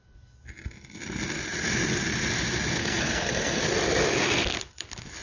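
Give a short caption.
Knife blades slicing down through a block of kinetic sand.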